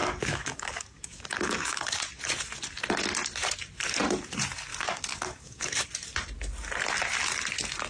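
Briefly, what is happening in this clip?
A hand squishing and pressing slime.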